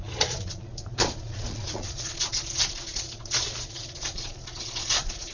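A trading card pack being torn open: the paper pack sleeve is ripped and the clear plastic wrap around the cards is crinkled and pulled off. The crackling goes on throughout, with several sharper rips.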